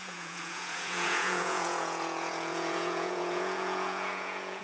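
Engine of a SEAT León hatchback race car driving hard past close by, loudest from about a second in and easing near the end as it pulls away.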